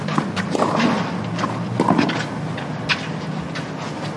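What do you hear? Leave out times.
Tennis rally on a clay court.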